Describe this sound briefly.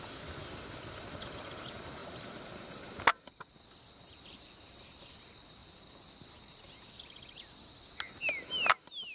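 Insects keep up a steady, high-pitched trill.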